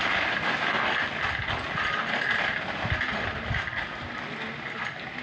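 Small children's bicycle with training wheels rattling as it rolls over concrete, growing fainter as it moves away.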